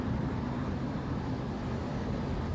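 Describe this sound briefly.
Steady low rumble of city road traffic, with no single vehicle or event standing out.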